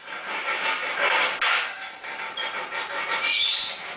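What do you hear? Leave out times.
An African grey parrot moving about and picking at things on the metal top of its cage: intermittent clattering and scraping.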